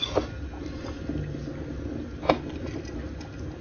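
Wet soaked moong dal being dropped by hand into a stainless-steel mixer-grinder jar: a soft wet pattering of grains against the steel. Two sharp clicks stand out, the louder one about two and a half seconds in.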